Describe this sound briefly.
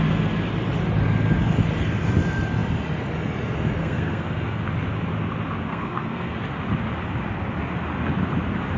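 Airplane passing near the airport.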